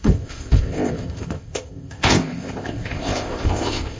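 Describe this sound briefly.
Passenger lift's automatic sliding doors closing, with several clunks.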